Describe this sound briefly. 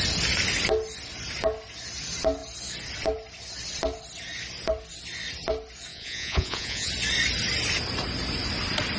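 Bamboo stake being driven into the ground with a wooden club: two lighter knocks.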